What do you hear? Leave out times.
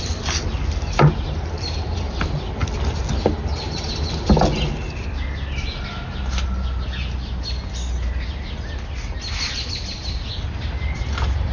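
Hands stripping fat from a veal kidney on a wooden cutting board, with a few sharp knocks on the board.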